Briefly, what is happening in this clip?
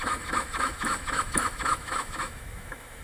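Jeweller's saw cutting a brass letter blank.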